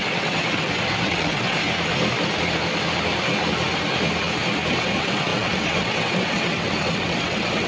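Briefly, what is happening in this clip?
Band sawmill running and sawing through a large albasia (sengon) log lengthwise: a steady machine hum with the continuous noise of the blade cutting the wood.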